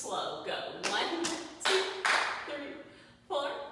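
Hand jive: two sharp hand claps about half a second apart near the middle, over a woman's voice keeping the beat.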